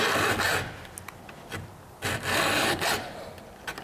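Two forward strokes of a hand file guide holding a round file and a flat file across a chainsaw chain, sharpening the cutting tooth and lowering the depth gauge in the same pass. Each stroke is a rasping scrape of under a second, about two seconds apart.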